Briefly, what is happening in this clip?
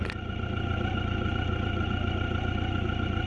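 Motorcycle engine running over steady wind and road noise on the moving bike.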